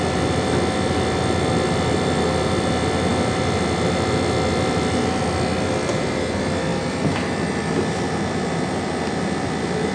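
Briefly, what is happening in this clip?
Window-type air conditioner running on test, its compressor and fan motor giving a steady hum. The compressor is up to pressure and working again after its thermostat was cleaned and adjusted.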